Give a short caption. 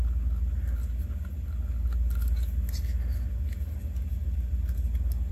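Scattered faint clicks and scrapes of small resin-printed plastic parts being handled and pressed together as a mask piece is fitted onto a figure, over a steady low hum.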